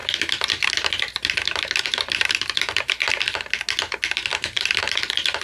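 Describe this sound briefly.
Continuous fast typing on a Sneakbox AVA custom mechanical keyboard with a brass plate, case foam, lubed and filmed Tecsee Ice Candy switches and ePBT keycaps.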